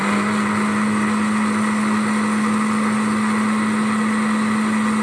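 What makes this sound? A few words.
blender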